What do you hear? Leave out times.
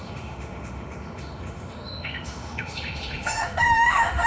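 A rooster crowing.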